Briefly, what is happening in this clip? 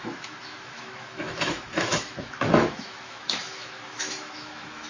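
Pots, dishes and utensils being handled and set down at a kitchen stove and counter: irregular clanks and knocks, some in quick clusters, over a faint steady hum.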